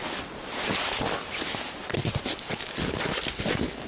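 Footsteps crunching through snow, with rustling against brush as a person walks up and steps in: a longer scuffing swell just after a second in, then a run of short, uneven crunches.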